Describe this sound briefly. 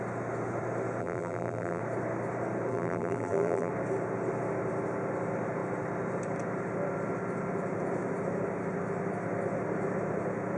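Diesel local train running steadily, heard from inside the passenger compartment: a continuous low engine hum under the rumbling running noise of the moving train.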